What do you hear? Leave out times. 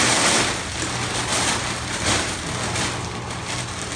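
Rustling and handling noise from a camera being moved about.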